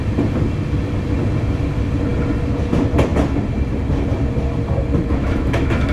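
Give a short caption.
Running sound inside a Sotetsu 8000 series electric train with Hitachi GTO-VVVF traction equipment.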